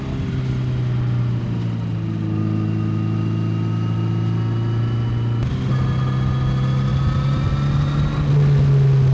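2024 Kawasaki Z900RS Cafe's inline-four engine running steadily under way, played back sped up. The engine note shifts in pitch, jumps once partway through, and is a little louder near the end.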